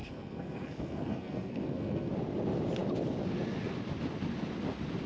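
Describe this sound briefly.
Wind buffeting the microphone.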